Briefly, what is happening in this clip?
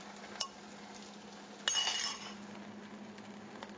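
Egg mixture sizzling in a hot cast-iron skillet.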